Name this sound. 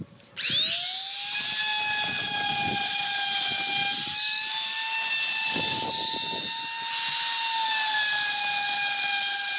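router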